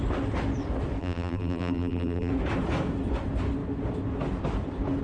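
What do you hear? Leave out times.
A freight train wagon running on the rails, heard from on board: a steady rumble and hum with clacks in pairs as wheels cross rail joints.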